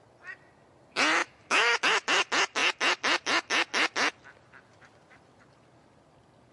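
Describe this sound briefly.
A hen decoy duck (domestic mallard type) quacks loudly in a run of calls: one longer quack.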